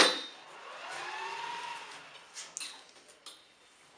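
A sharp metal clack, then a drawn squeak that rises and levels off and a few small clicks as the metal pipe-inspection crawler is handled and turned on a tabletop.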